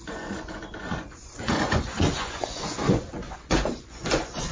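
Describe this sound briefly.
Domestic cat nuzzling the phone up close: purring.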